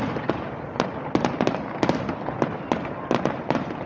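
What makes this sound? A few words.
fireworks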